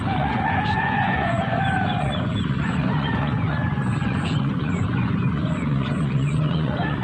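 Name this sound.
rooster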